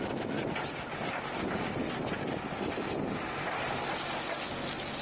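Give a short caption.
JCB 3DX backhoe loader's diesel engine running under load while its bucket scrapes through stony soil and tips it into a steel tractor trolley. Dirt and gravel clatter and pour into the trolley bed, with scattered sharp knocks.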